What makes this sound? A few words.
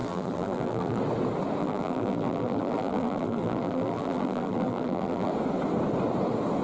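steam train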